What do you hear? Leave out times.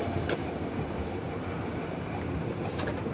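Steady rumbling background noise.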